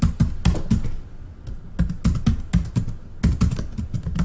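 Computer keyboard typing: a fast, uneven run of key clicks, easing off briefly a little over a second in, then picking up again.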